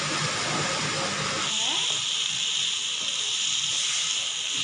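Chopped carrots, beans and potatoes sizzling in a hot frying pan as they are sautéed with a wooden spatula: a steady hiss that turns brighter about two seconds in.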